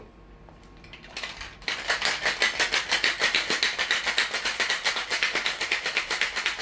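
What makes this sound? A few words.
cocktail shaker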